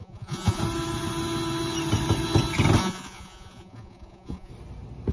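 Cordless screw gun running for about two and a half seconds with a steady motor whine, driving a hand-started screw into a hurricane shutter crossbar, then stopping. A single knock near the end.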